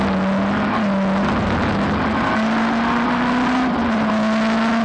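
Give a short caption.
Peugeot 306 race car's four-cylinder engine running hard at high revs throughout. Its pitch rises and falls gently, with a few short dips as the throttle comes off.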